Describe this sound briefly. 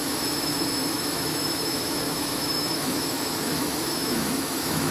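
Homemade propane-fuelled jet engine with an electrically driven 3D-printed centrifugal compressor running steadily: a loud roar of air and combustion under a steady high whine.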